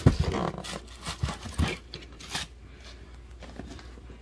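Cardboard firework boxes being handled: a quick run of knocks, scrapes and rustles over the first two and a half seconds, then quieter.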